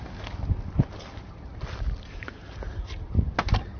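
Wind noise on the microphone of a handheld camera, with a handful of short knocks and thumps, the loudest a quick cluster of three near the end.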